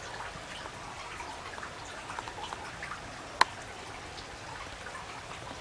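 Water dripping onto wet pavement: a scatter of small irregular drops, with one sharp, louder click about halfway through.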